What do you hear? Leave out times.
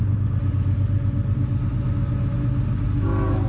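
Diesel locomotive of a CSX train rumbling steadily across the river.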